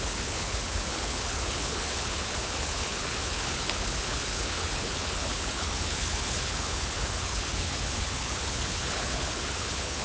Beluga whales taking breaths in the fjord 64M5+9P L'Anse-de-Roche, QC, Canada - Beluga whales taking breaths
The sounds of beluga whales surfacing to breathe as heard in the autumn forest high above the fjord. Two ravens pass by overhead. 3 of us watched and listened shuffling a little in the dry red and brown leaves underfoot. Such a peaceful spot and a very effecting experience. Sometimes the whales could be seen very briefly as they breached and disappeared.